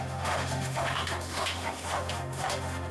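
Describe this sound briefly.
Water gushing from an electric water heater's drain valve and splashing onto a concrete floor.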